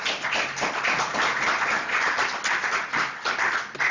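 Audience applauding, many hands clapping together; the applause stops abruptly near the end.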